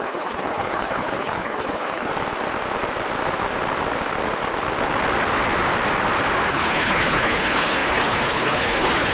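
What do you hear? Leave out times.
Propeller blast and rushing air over a camera mounted on the nose of an electric RC warbird, the E-Flite F4U Corsair.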